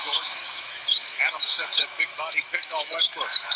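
Basketball game broadcast audio: arena crowd noise with short, high sneaker squeaks and ball bounces on the hardwood court, under faint TV commentary.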